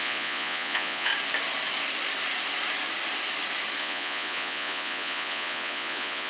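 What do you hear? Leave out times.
Sliced onions sizzling in hot oil in a pan: a steady hiss.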